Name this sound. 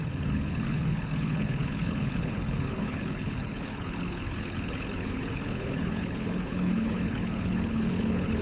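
aircraft engine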